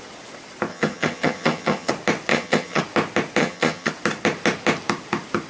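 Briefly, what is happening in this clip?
A piece of plastic credit card dabbed over and over onto wet acrylic paint on paper.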